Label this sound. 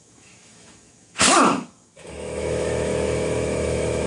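impact wrench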